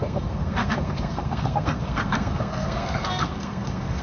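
Chickens clucking quietly in a mixed flock with ducks, with one longer call about two and a half seconds in.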